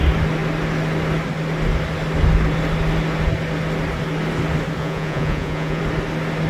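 Steady low hum with an even hiss, the sound of a running fan or household appliance, with a few soft low bumps.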